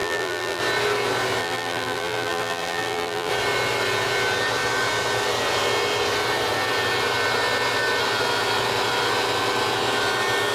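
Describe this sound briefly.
A DeWalt DW735 thickness planer with a Shelix helical carbide cutterhead runs with a steady motor whine while planing a board.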